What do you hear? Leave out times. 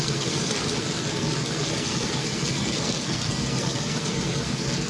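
Steady hum of a car's engine with tyre noise on a wet road, heard from inside the cabin while driving. A few short clicks come late on.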